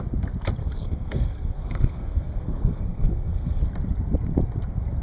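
Wind buffeting the microphone in a steady low rumble, with small waves lapping and slapping against the kayak's hull in short, sharp splashes.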